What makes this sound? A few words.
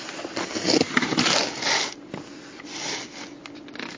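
seatbelt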